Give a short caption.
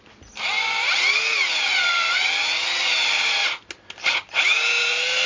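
Parkside cordless drill running, spinning a small model-engine part in its chuck while it is worked smooth by hand. It runs in two spells.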